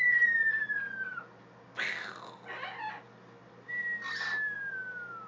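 Blue-fronted amazon parrot imitating a dropping bomb: a whistle that glides down in pitch for about a second and a half, followed by a rough, noisy burst for the blast. A second falling whistle starts about three and a half seconds in.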